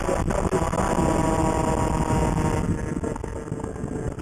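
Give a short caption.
49cc CAG two-stroke scooter engine running hard at high revs, with wind rush over the microphone.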